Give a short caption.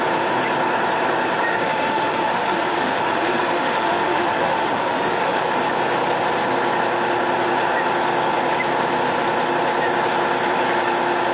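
MAZ snowplough truck's diesel engine running steadily under way, heard from inside the cab, with a steady whine over it.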